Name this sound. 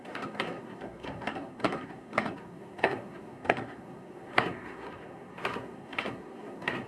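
typewriter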